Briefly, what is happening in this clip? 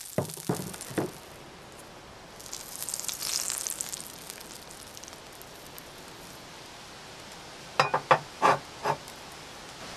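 Beef striploin steak searing over high heat in a pan of hot fat, sizzling loudly.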